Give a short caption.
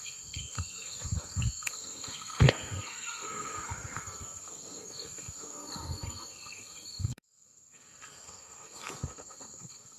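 Insects trilling and buzzing steadily at a high pitch.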